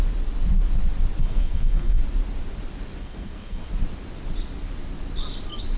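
Low, uneven rumble of wind on the microphone, with a small bird giving a few short, high chirps in the second half.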